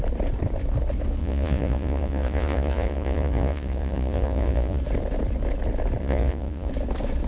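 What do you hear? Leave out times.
Steady rolling and wind noise from a dog scooter moving fast along a dirt forest trail, with scattered clicks and rattles throughout.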